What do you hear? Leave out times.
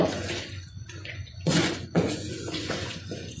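Wooden spatula stirring thick chicken curry in an aluminium pot, scraping and knocking against the pot's sides and bottom in irregular strokes.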